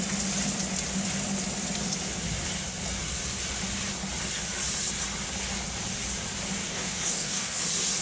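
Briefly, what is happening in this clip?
Handheld shower head spraying a steady stream of water onto a fur jacket, the spray hissing and splashing without a break.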